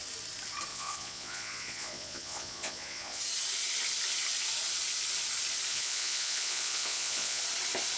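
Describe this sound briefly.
Fish frying in hot oil in a steel kadai. It starts as a lighter sizzle with a few clicks of the spatula.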